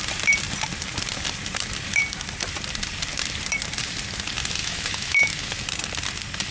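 Metal spoon clinking against a glass jar as oil is spooned out: about four short ringing pings, evenly spaced about a second and a half apart, over a faint steady crackle.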